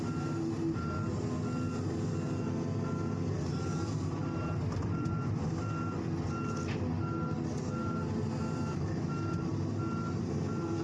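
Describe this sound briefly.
Crawler excavator travelling on its tracks: the diesel engine runs steadily under the rapid, even beeping of its travel alarm, with an occasional knock.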